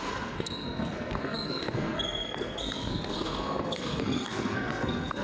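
Shoes squeaking repeatedly on a wooden sports-hall floor during a badminton doubles rally: many short, high squeaks as players push off and stop, mixed with sharp racket hits and footfalls.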